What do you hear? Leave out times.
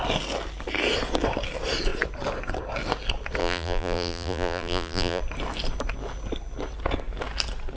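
Close-miked biting and chewing of crisp-crusted fried filled cakes: a dense run of crunches and mouth sounds throughout.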